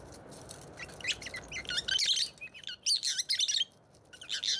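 Pet lovebirds in a wire cage chattering in bursts of loud, high-pitched chirps, starting about a second in.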